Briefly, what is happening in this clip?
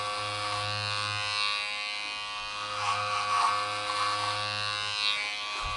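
Electric clippers buzzing steadily as they shear the yarn pile of a tufted rug.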